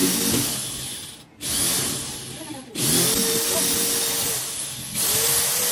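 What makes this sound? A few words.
drill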